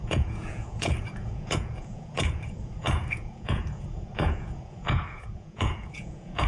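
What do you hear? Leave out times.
Axe chopping into a hardwood spoon blank.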